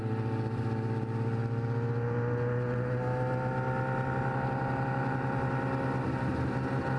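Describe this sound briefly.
Kawasaki Z1000 inline-four engine under way at highway speed.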